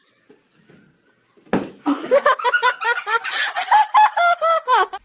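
Loud, high-pitched laughter in a fast run of short rising bursts, starting about two seconds in after a near-quiet start.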